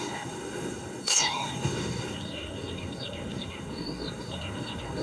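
A single glass clink about a second in, ringing briefly, followed by a small bird chirping a quick run of short down-slurred notes.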